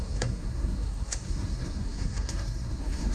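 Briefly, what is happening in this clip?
Vehicle on the move.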